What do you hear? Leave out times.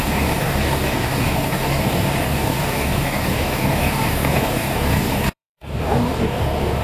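Drill rig's engine running steadily at a construction site.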